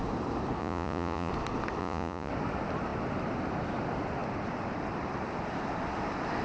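Surf breaking and washing up the beach, a steady rushing noise mixed with wind on the microphone. Two short clicks about two seconds in.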